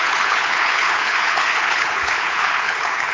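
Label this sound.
applause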